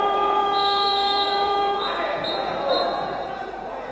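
Arena horn sounding one steady, buzzy tone for about two seconds, the signal stopping play for a team timeout in a water polo match.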